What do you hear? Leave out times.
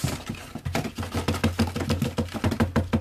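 Cardboard egg flats rapidly tapped and shaken against a plastic bin to knock dubia roaches off.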